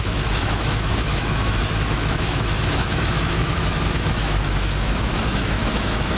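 City bus engine running, a steady low rumble with road and cabin noise, heard from inside the bus.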